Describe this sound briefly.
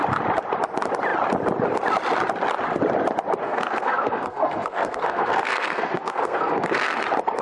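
Fireworks going off: a dense, continuous run of crackling and bangs.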